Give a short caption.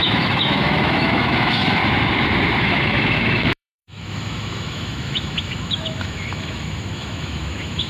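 A four-wheel-drive SUV driving through floodwater, its engine running under a steady rushing wash of water, with a few short bird chirps.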